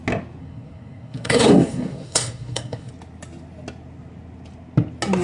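A spoon scraping and knocking against a stainless steel pot as cooked chicharrón is scooped out into a plastic blender jar. There is a scrape about one and a half seconds in, then a few sharp clicks and ticks, and another scrape near the end.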